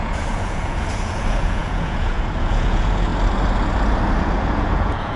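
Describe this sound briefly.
Diesel bus engines running at low speed.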